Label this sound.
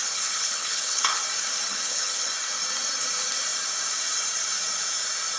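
water tap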